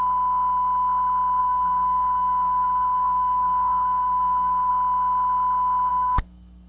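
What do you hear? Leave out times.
A steady, single-pitched test tone recorded on a VHS tape after the programme, held unchanged for almost half a minute with faint tape hiss under it.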